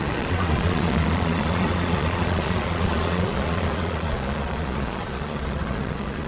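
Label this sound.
golf cart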